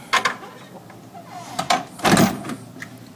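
Handling noise: a few light clicks, then a knock and a louder scuffing thump about halfway through, with a small click near the end.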